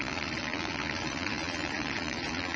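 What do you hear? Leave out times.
Small petrol engine running steadily as it drives a horizontal feed-pellet mill.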